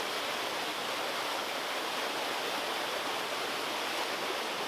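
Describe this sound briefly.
Small waterfall splashing and cascading over rocks into a shallow pool: a steady rushing of water.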